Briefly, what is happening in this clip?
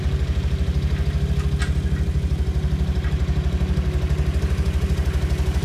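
A vehicle engine running steadily at an even pace.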